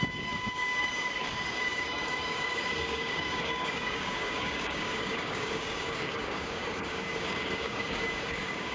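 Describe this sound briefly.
Siemens Desiro ML (ÖBB Cityjet) electric multiple unit pulling out and accelerating away, its wheels rolling on the rails under a steady high whine.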